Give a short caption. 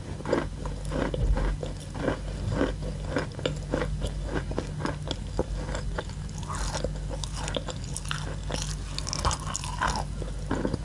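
Chalk being chewed close to the mouth.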